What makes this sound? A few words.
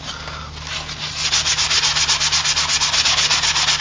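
hand sanding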